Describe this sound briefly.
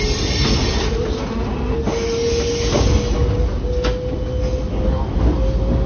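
Choshi Electric Railway train running along the line, with a steady low rumble from wheels and track and a whine from the motors and gears that rises slowly in pitch as it gathers speed. A few faint clicks come through from the wheels passing over the track.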